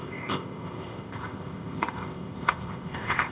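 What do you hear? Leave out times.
Marinade being mixed by hand in a stainless steel bowl.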